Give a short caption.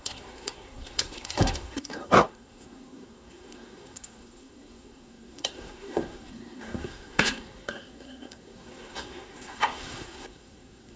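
Hammer tapping a steel installer cup to drive an SKF Speedi-Sleeve onto a crankshaft damper hub, metal on metal. A few scattered knocks come first.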